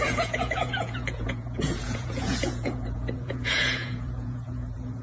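Upright piano notes, pressed by a dog, ringing and fading away. After that it is quiet apart from a low hum and a few brief soft rustles.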